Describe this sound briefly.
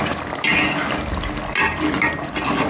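A cooking spoon stirring thick chicken masala in an aluminium pot: irregular scrapes and knocks of the spoon against the pot's sides and bottom, with the wet stirring of the gravy between them.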